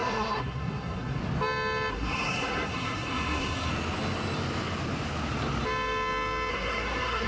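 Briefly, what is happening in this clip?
Busy city street traffic with car engines running. Car horns honk over it.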